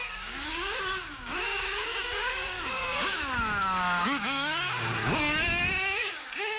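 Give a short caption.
Two 1/8-scale nitro GT RC cars, a Hot Bodies RGT8 and a Mugen MGT7, running laps. Their small two-stroke nitro engines (XRD SS7 and Rody R21GT) rev up in rising whines on the straights and fall off for the corners, over and over, as they pass close by.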